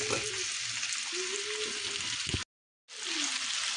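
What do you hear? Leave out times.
Diced turkey meat frying in a pan under a glass lid, a steady sizzling hiss with scattered pops and clicks.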